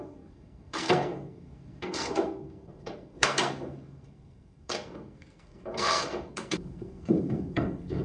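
Parts being handled and fitted: a series of about seven short knocks and scrapes, roughly a second apart.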